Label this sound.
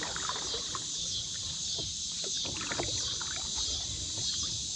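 paddle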